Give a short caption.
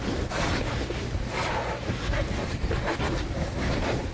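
Bread dough being kneaded by hand on a floured silicone pastry mat.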